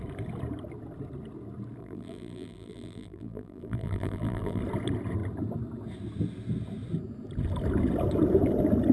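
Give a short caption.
Scuba regulator exhaust bubbles gurgling in bursts with each breath, heard underwater through a GoPro housing.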